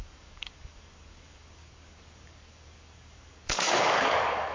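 A single shot from a Stallard Arms JS9 9mm pistol firing a solid brass bullet, about three and a half seconds in. A fainter crack follows about half a second later, then a long echo that fades away.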